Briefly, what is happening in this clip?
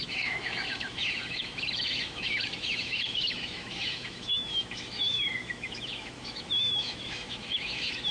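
Several birds calling at once: a busy chorus of short high chirps, rapid trills and a repeated short whistled note, overlapping and continuing throughout.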